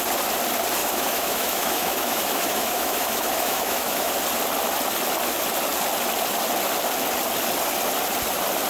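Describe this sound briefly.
Pond water rushing steadily through a breach raked open in a beaver dam, the pond draining out.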